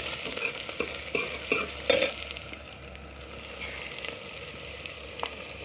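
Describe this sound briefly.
Sliced onions sizzling as they fry in hot oil in an aluminium pot, stirred with a steel ladle that clicks against the pot a few times.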